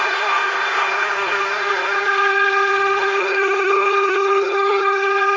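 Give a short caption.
CNC router spindle running with a steady high-pitched whine as it mills an acrylic moulding-knife template. Faint, shifting low tones sit underneath while the cutting head moves.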